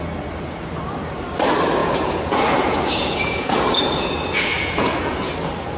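Tennis rally in an indoor hall: sharp pops of racket strings hitting the ball, the nearest and loudest about one and a half seconds in, three and a half seconds in and at the very end, with softer hits and bounces from the far side between them, echoing off the hall. Brief high squeaks of shoes on the hard court come in the middle.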